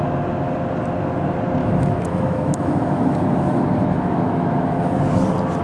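Steady road noise of a car driving at speed, heard from inside the cabin: engine and tyre rumble with a steady hum over it.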